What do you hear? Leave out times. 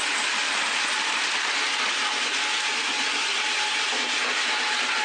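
Electric ice crusher grinding a block of ice into fine crushed ice, a steady loud grinding rush with a thin motor whine as the crushed ice pours out.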